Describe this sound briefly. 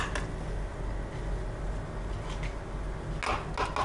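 Hard plastic toy doctor-kit pieces being set down on a table.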